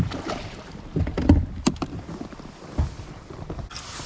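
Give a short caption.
Choppy waves slapping and lapping against a fishing boat's hull, with a few irregular low knocks and wind on the microphone.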